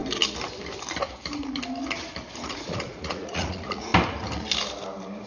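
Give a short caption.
Doritos tortilla chips being chewed close to the microphone: a run of irregular crisp crunches.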